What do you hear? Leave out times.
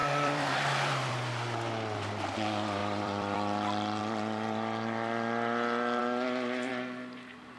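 Rally car engines.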